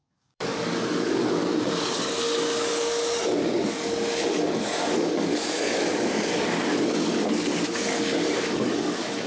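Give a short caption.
Shop vacuum running with a crevice nozzle, sucking sand out of plastic dune buggy seats.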